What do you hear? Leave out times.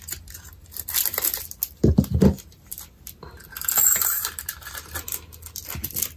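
Small plastic bags of diamond-painting drills crinkling and rustling as they are handled and opened, with light clicks of small plastic storage pots.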